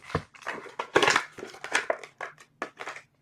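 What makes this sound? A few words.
card pack wrapper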